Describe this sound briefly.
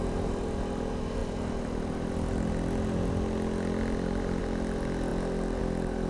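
Suzuki Satria F150 Fi single-cylinder motorcycle engine pulling away from a stop.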